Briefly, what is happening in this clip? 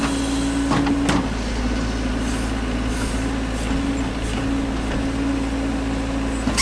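Caterpillar backhoe loader's diesel engine running steadily while the backhoe arm digs, its note dipping briefly a few times, with scattered sharp clanks.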